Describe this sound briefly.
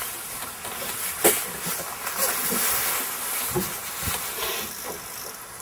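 Small boat's motor droning steadily while the boat trolls with lines out.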